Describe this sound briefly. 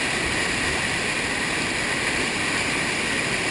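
Steady rush of whitewater: river water pouring over a low sloping spillway and churning in the foaming wave below, heard from right at the water's surface.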